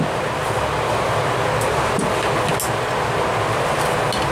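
A few light metal clicks as a carburetor and hand wrenches are handled on a cloth-covered bench, about two seconds in and again near the end, over a steady rushing background noise.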